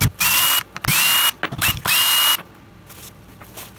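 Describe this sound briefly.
Cordless drill-driver running in a series of short bursts as it backs out the screws of an e-bike mid-drive motor casing; each burst spins up in a quick rising whine and holds a steady pitch. A few sharp clicks of small parts or tools set down on the wooden bench.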